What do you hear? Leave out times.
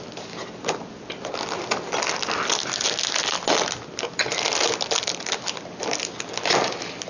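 Thin cardboard cookie box being torn open by hand, with the paper wrapping inside crinkling.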